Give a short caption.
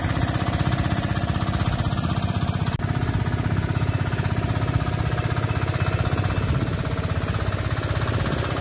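Small stationary engine of a homemade cart-mounted orchard blower-sprayer running steadily, with a fast, even chugging beat over the rush of the blower's air.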